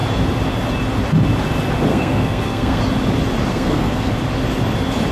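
Steady low room hum and rumble, with a faint constant higher whine, broken once by a brief low thump about a second in.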